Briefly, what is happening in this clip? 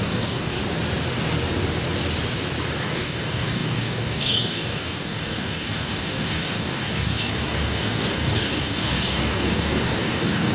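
Steady low rumble of running engines mixed with street noise.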